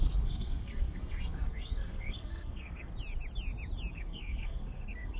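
Outdoor grassland ambience: small birds calling in many short, quick, falling chirps over a steady, high pulsing trill, with a low rumble underneath.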